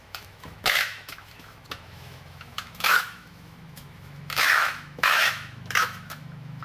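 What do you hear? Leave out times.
Clear packing tape being pulled off the roll and wrapped around a cardboard box.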